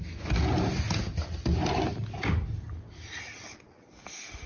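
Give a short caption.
Sliding window being handled and slid open.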